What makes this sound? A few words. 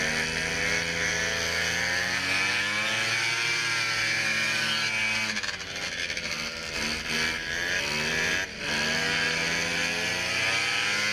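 snowmobile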